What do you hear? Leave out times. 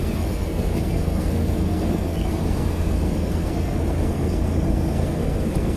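Ro-ro car ferry's diesel engines running with a steady low drone, heard from the upper deck while the ship manoeuvres toward its berth.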